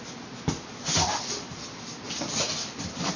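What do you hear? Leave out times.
Packaging being handled during an unboxing: irregular knocks and crinkling rustles of cardboard and wrapping.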